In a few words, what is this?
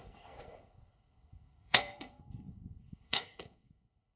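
rifle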